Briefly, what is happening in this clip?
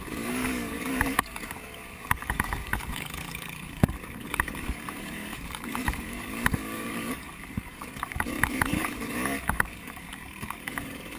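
Off-road vehicle engine revving up and down repeatedly as it is driven over rough terrain, with frequent knocks and rattles from the ride.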